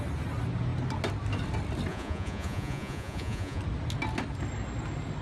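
Steady low rumble of city street traffic, with a few sharp clicks: one about a second in and a quick pair near the end.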